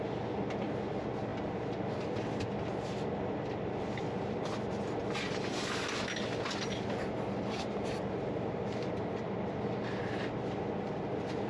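Steady low hum inside the cabin of a parked SsangYong Torres, with a few light clicks and a brief rustling rub with two sharp clicks about five and a half to six and a half seconds in.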